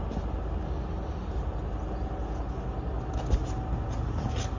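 Steady low rumble, with a faint steady hum and a few light clicks.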